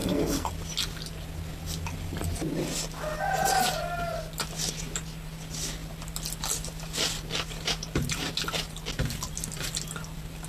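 Close-up eating sounds: fingers mixing rice and curry on a steel plate, with chewing and small mouth clicks throughout. About three seconds in, a chicken calls briefly in the background for about a second, over a faint steady low hum.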